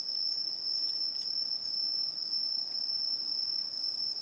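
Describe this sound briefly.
Crickets singing in a steady, unbroken high trill.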